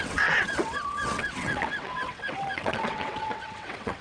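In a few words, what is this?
goose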